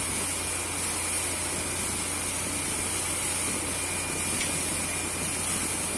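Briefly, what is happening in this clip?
Truck-mounted borewell drilling rig running steadily: a heavy engine drone under a loud hiss of compressed air.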